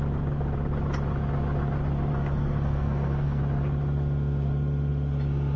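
Diesel engine of compact heavy equipment running at a steady speed, a constant even drone with no revving.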